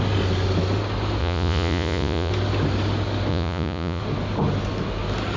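Heavy excavator diesel engines running steadily as the machines strain on a recovery strap, with a single knock late on.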